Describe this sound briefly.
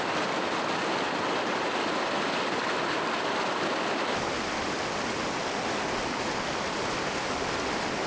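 River rapids: fast water rushing over rocks as a steady, dense noise.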